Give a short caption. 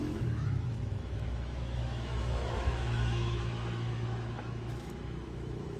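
A motor vehicle engine running nearby.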